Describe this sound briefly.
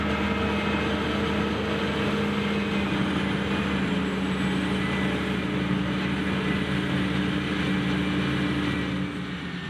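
Diesel engines of a John Deere 8500i forage harvester and the John Deere tractors hauling its silage trailers, running steadily under load while chopping maize.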